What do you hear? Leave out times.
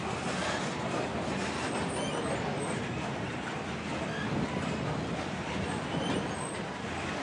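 Freight train of steel covered hopper cars rolling past close by: a steady rumble and rattle of wheels on the rails.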